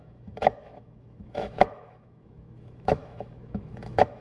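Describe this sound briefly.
Santoku knife slicing down through a half onion and knocking on a wooden cutting board: about ten sharp, short knife strikes at uneven intervals, some in quick pairs.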